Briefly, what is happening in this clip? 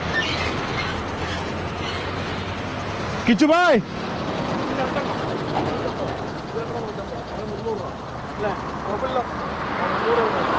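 Busy truck-yard background of voices.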